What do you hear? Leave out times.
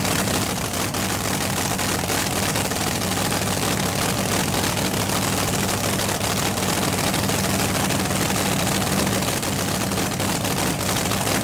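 Supercharged nitro-burning V8 of a fuel altered drag car idling steadily, the loud even cackle of a nitro engine at rest.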